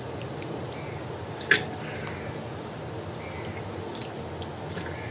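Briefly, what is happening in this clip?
Chopped banana stem being tipped into an aluminium pressure cooker over moong dal.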